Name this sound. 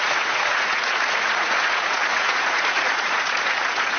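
audience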